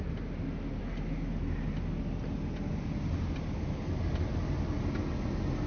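A 1999 Ford Windstar's V6 engine idling, a steady low rumble heard from inside the van, with a few faint clicks over it.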